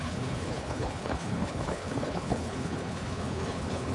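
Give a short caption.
Motorboat engine running steadily under way, with water rushing past the hull and wind buffeting the microphone.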